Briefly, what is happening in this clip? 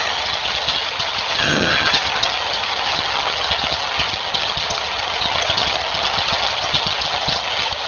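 Steady rain on the film's soundtrack.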